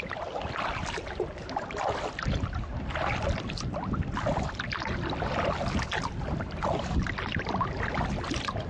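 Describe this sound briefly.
Sea kayak paddle dipping into the water in repeated strokes, with splashing and water trickling and dripping off the blades.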